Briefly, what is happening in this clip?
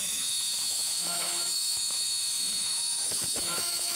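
DIY CNC router milling a wooden board: the spindle runs with a steady high whine while the stepper motors hum in low tones that start, stop and change pitch as the gantry moves.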